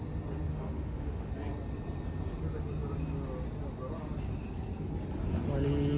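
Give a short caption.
Steady low rumble of a city bus's engine and road noise, heard from inside the passenger cabin while the bus moves through traffic.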